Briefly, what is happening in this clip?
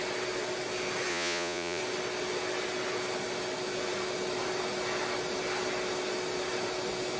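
High-velocity dog grooming dryer blowing air through its hose onto a thick coat. It makes a steady rush of air over a constant motor hum, swelling briefly a few times.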